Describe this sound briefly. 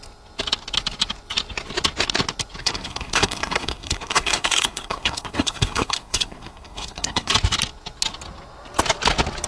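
Scattered small clicks, taps and rattles of hands fitting a plastic 2.5-inch drive holder and cables into a metal rackmount server case.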